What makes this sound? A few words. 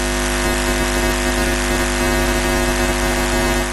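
hum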